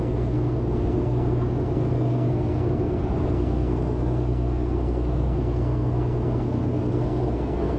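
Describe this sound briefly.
Fishing boat's engine running under way with water rushing in its wake.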